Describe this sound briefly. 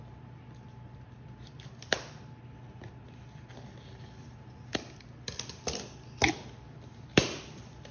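Clear plastic shrink wrap being torn and peeled off a cardboard box: scattered crinkles and taps.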